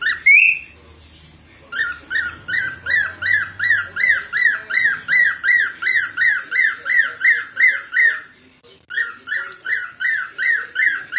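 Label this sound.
cockatiel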